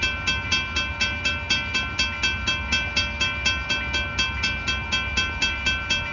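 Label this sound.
crossing bell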